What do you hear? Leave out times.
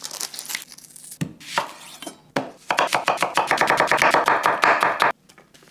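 Close-miked food sounds.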